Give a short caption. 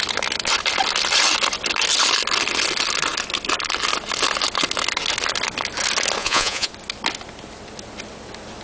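Wrapper of a Panini Complete basketball card pack crinkling and crackling in quick, irregular bursts as fingers tear and work it open.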